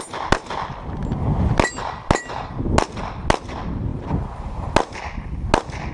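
Glock 21 .45 ACP pistol firing eight shots in four quick pairs, each pair about half a second apart, the shots echoing briefly.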